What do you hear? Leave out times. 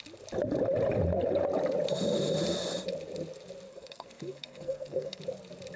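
Scuba diver breathing through a regulator underwater.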